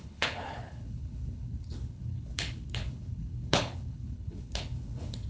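A stove fire crackling, with irregular sharp clicks and pops over a low steady rumble.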